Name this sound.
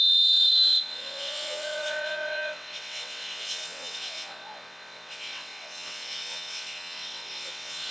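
whistle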